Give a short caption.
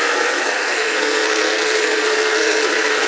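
Hydraulic pump and motors of a 1:14.5 scale RC Caterpillar 345D excavator running as it digs and loads dirt.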